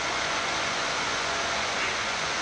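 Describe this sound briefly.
Steady rushing noise on the flight deck of a Boeing 787-9 Dreamliner climbing after takeoff, with faint steady whining tones in it.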